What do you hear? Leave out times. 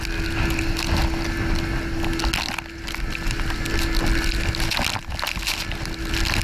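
Inflatable banana boat towed at speed over choppy water: rushing spray and wind buffeting the chest-mounted camera, with frequent sharp knocks and slaps as the tube hits the waves, over a steady hum.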